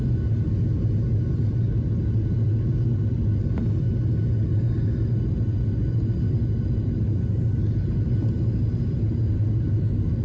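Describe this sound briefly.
Jet airliner's engines and cabin noise heard from inside the cabin while the plane taxis: a loud, steady low rumble.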